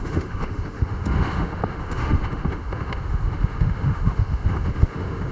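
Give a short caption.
Wind buffeting the microphone in an irregular, gusty low rumble, with scattered short knocks and rustles.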